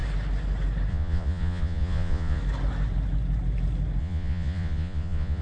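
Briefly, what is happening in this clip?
Wind buffeting the microphone: a loud, steady low rumble.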